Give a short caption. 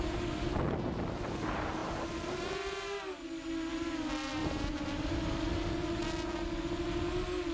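FPV racing quadcopter's brushless motors and propellers whining from on board, the pitch rising and falling as the throttle changes, with wind rushing over the microphone.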